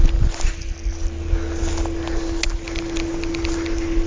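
Wind buffeting the microphone with a low rumble, under a steady faint hum and a single sharp click about two and a half seconds in.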